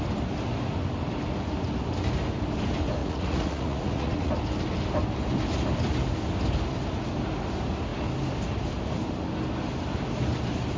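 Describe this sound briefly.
Inside an Isuzu KL-LV280N1 city bus under way: steady engine drone and road noise.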